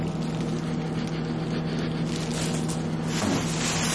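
A steady low hum, with one short, sharp sniff about three and a half seconds in as someone smells freezer-stored knee sleeves.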